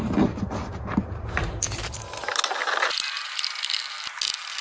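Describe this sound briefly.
Phillips-head screws being worked out of the rear bumper-to-fender mounting in a wheel well.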